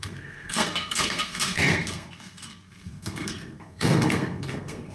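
Two pairs of steel pliers clicking and scraping on stiff steel spring wire as a new loop is bent in a mattress spring unit. A few sharp metallic clicks with lighter ticks between them; the loudest comes just under two seconds in, and one at four seconds fades over about a second.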